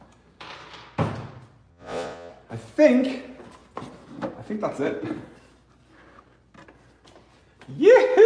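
Knocks and clicks of a plastic air filter housing cover being unclipped and pulled off, mixed with a man's wordless vocal sounds. The loudest of these is a wavering, pitched sound lasting about a second near the end.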